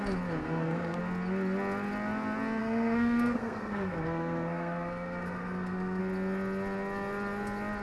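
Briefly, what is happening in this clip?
Putra 1800cc race car's four-cylinder engine heard from inside the cabin under hard driving.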